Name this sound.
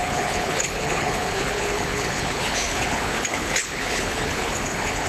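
bottle conveyor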